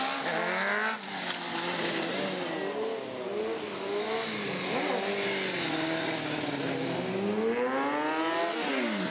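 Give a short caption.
Sport motorcycle engine revving up and down as the rider holds a wheelie, its pitch rising and falling throughout.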